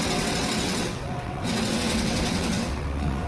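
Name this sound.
mechanical rattle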